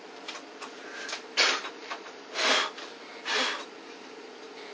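A drunk man retching over a bathroom sink: three short, harsh heaves about a second apart, over a steady low hum.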